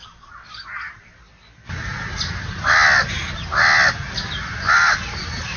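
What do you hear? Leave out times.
House crow cawing.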